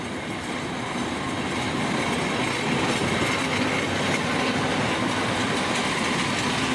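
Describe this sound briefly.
Electric commuter train moving along the platform and passing close by.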